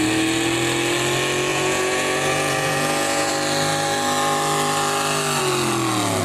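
Square-body Chevrolet pull truck's engine running hard at high revs while dragging a weight-transfer sled, its pitch slowly climbing. About five and a half seconds in it winds down sharply.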